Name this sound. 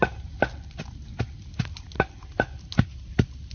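knocking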